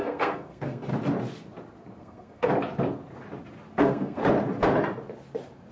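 Hollow wooden knocks and thuds as plywood scent-detection boxes are handled and shifted, coming in several clusters, with the loudest group about three and a half to four and a half seconds in.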